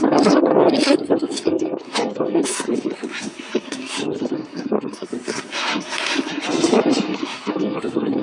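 Footsteps trudging on beach sand, with wind gusting and rumbling on the microphone.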